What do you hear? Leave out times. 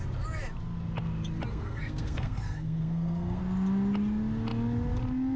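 Lotus Exige Sport 380's supercharged V6 under hard acceleration on track, the engine note climbing through the revs and dropping sharply at each upshift, several times, with steadier stretches at constant speed in between.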